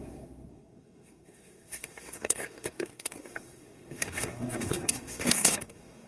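Rustling and crinkling of takeaway burger packaging being handled, with sharp clicks, in two bursts: about one and a half seconds in and again about four seconds in.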